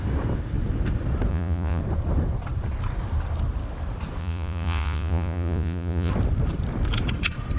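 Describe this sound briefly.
Wind rumbling on a bicycle-mounted camera's microphone while riding along a road.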